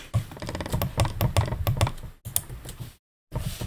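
Computer keyboard keys clicking in quick, irregular taps, with a brief dead-silent gap about three seconds in.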